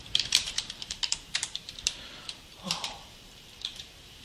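Typing on a computer keyboard: a quick run of keystrokes for about two seconds, a short pause, then a few more keystrokes near the end.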